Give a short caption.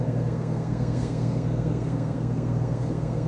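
A steady low hum under faint rustling of a plastic bacon package being handled.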